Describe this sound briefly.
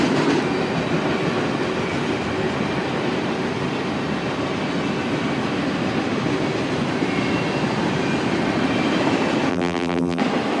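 Freight train of mostly empty flatcars rolling past.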